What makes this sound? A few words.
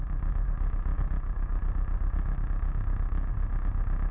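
motorcycle engine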